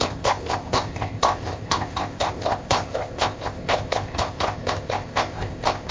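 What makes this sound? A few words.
bamboo percussion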